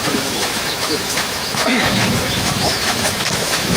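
Near quiet: a few faint, scattered knocks and a brief faint voice about two seconds in.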